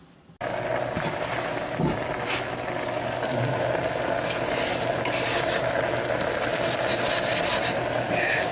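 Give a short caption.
A metal spoon clinks and scrapes in a baking dish of steaks and gravy, and a pan lid knocks in a few loud clatters.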